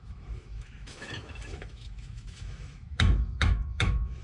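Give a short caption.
Metal clinks, clicks and scrapes of a long screwdriver worked against a car's front brake caliper, levering a part into place. The clicks come irregularly.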